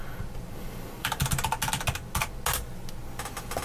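Computer keyboard keys typed in a quick run of clicks, starting about a second in, with one louder keystroke past the middle: a password being typed in to log in to Windows.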